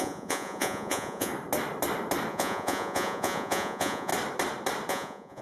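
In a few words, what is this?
hammer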